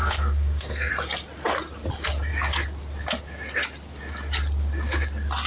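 Footsteps on a wet gravel and rock trail with light irregular clicking and clinking, about two a second, over a steady low rumble on the microphone.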